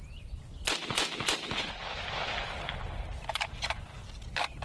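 A 5.56 mm Beretta ARX-100 rifle fires a quick run of sharp shots about a second in, followed by a ringing echo. Then come a few lighter metallic clicks of the rifle being handled as the emptied magazine is taken out.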